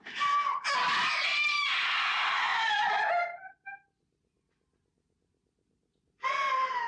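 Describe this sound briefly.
A woman screaming in grief.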